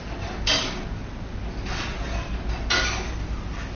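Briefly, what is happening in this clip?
A few short knocks and clatters.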